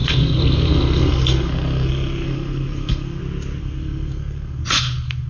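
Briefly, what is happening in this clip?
Pickaxe striking stony ground again and again as a man digs, in an irregular rhythm of sharp blows.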